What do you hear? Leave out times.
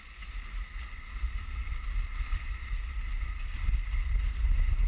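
Dog sled running along a packed snow trail.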